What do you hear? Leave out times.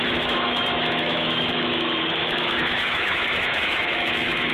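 Electric T-REX 700 radio-controlled helicopter running loudly: a steady hum from its electric motor and rotor with a heavy rush of blade noise, its pitch shifting slightly as it flies.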